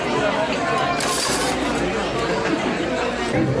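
Background chatter of a busy restaurant dining room, with a brief clatter of cutlery about one and a half seconds in.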